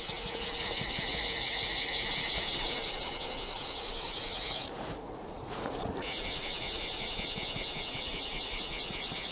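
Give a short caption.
Fly reel's click drag buzzing rapidly as a hooked rainbow trout pulls line off the reel.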